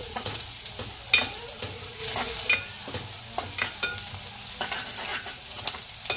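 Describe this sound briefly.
Sliced onions frying in oil in an aluminium pressure cooker, with a steady sizzle. A metal ladle scrapes and clinks against the pot in frequent irregular knocks as they are stirred, being sautéed until translucent.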